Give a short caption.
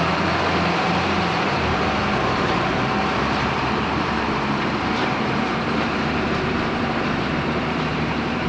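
Two coupled diesel sugar-cane locomotives on narrow-gauge track pulling away, their engines running under load.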